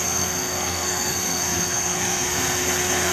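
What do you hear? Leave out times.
Align T-Rex 450 Sport electric RC helicopter in flight, its motor and rotors giving a steady high whine.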